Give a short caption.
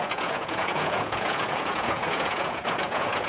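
Steady, heavy rain pattering on a tin roof, a dense unbroken patter of drops.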